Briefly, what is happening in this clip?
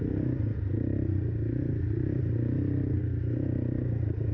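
Quad (ATV) engine running continuously at fairly steady revs, with small rises and falls in pitch and some clattering.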